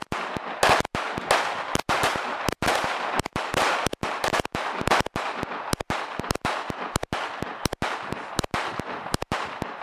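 Pistol fired in a long rapid string of sharp shots, a few a second, each with a short echo, at a wooden stake downrange.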